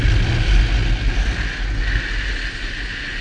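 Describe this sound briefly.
Drift trike rolling downhill on asphalt, its hard plastic rear-wheel sleeves sliding and hissing over the road surface, with wind rumbling on the microphone.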